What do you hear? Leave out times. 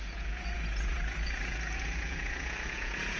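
Go-kart engine running under throttle from the driver's seat, its pitch rising and falling through the laps, over heavy rumble on the microphone.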